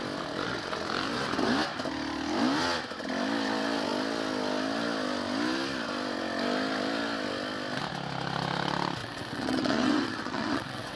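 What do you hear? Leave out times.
Dirt bike engines revving up and down as the bikes are ridden along a wooded single-track trail, the pitch rising and falling with the throttle, with a few knocks along the way.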